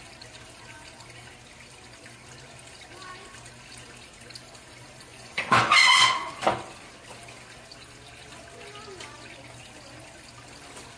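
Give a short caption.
Electric wheelchair platform lift running with a faint, steady low hum as its folded platform comes down.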